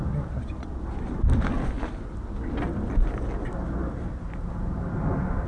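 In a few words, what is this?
speech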